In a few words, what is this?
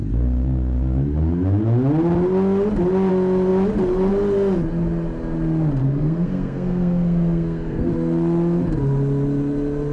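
motorcycle engine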